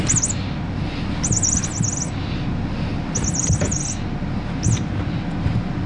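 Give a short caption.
Puppy at play with an orange rubber chew toy: short high-pitched squeaks come in scattered bursts, with a few sharp knocks, over a steady low hum.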